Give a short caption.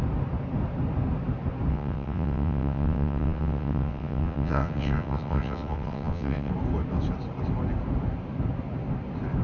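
Cabin noise of a Toyota Land Cruiser Prado 150 at highway speed: the steady drone of its 2.8-litre turbodiesel at about 2000 rpm under tyre and wind noise.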